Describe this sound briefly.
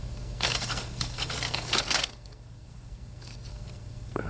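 A bamboo-slip scroll clattering as it is handled and set down.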